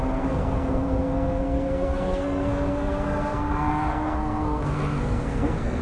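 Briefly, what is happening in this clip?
A BMW R1200 GS Adventure's boxer twin engine under way on the road.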